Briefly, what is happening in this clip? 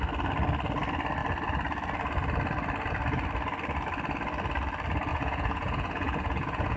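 Small single-cylinder stationary diesel engine driving an outrigger fishing boat, running steadily at an even speed.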